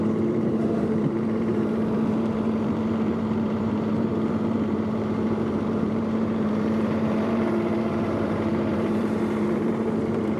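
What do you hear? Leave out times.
John Deere 3046R compact tractor's three-cylinder diesel engine running at a steady speed while the loader moves snow.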